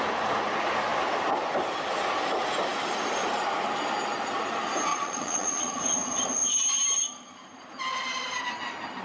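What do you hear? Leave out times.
Hankai Tramway Type 701 streetcar running along street track with a steady rumble.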